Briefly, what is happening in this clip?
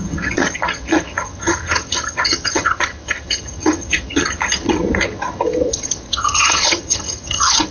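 Close-miked chewing of crispy fried food.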